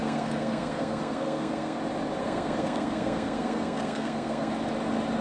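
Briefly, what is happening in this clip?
Chairlift machinery running with a steady mechanical hum at the loading station, with a few sharp clicks and knocks from the moving chairs and equipment.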